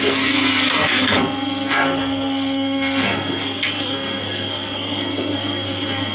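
Hydraulic pump of a homemade hoof-trimming crate running with a steady hum, its pitch stepping slightly as the valves are worked, with a few metal clanks from the crate about one and a half, two and a half and nearly three seconds in.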